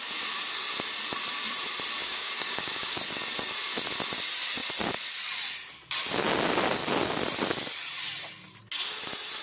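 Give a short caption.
Angle grinder with an abrasive flap disc grinding a steel rail anvil. The motor whines under load beneath a harsh, hissing grind.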